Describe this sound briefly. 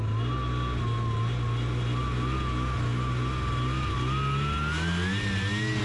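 Taiga Varyag 550 snowmobile's two-stroke engine running under way.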